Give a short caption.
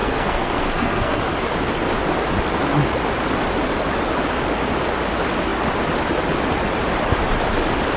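Shallow rocky stream running over stones in small rapids, a steady rushing splash.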